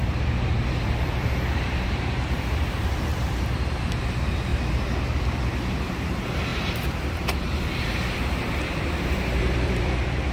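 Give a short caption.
City street traffic: a steady rumble of passing cars and other road vehicles.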